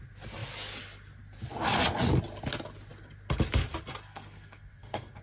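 Plastic DVD cases being handled and taken off a wooden shelf: a scraping rustle about two seconds in, then a few sharp clacks and knocks, the loudest a little after the middle.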